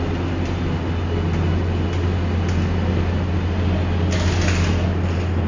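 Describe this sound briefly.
Linear actuators of a legged walking robot running as it steps, with a steady low hum and a few light clicks.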